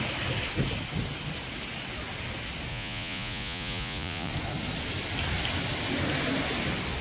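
Steady hiss of light monsoon rain falling on a wet street.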